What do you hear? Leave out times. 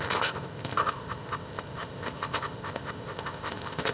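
Light clicks and taps of small tools and wire being handled while soldering leads onto a slide switch, over a steady low hum.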